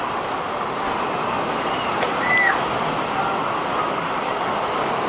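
Steady rushing of wind and ocean surf, with a brief high chirp about two seconds in.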